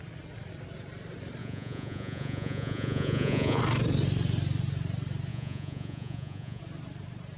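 A motor vehicle passing by: its engine noise swells to a peak about three and a half seconds in and then fades, over a steady low hum.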